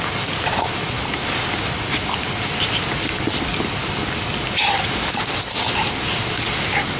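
Pug puppy and yellow Labrador retriever playing on grass: faint scattered scuffles and small sharp noises, with one sharp sound about half a second in and a busier flurry a little past halfway.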